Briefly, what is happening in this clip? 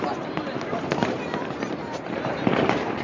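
Fireworks and firecrackers going off repeatedly, a scatter of sharp pops and bangs throughout.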